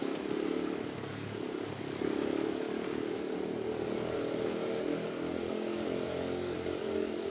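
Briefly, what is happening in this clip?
Motorcycle engine running as the bike rides round the vertical wooden wall of a wall-of-death drum.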